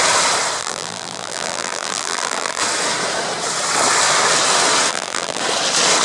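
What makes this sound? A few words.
waves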